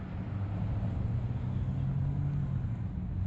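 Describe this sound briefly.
Harley-Davidson Forty-Eight's 1200 cc Evolution V-twin idling with a steady low rumble.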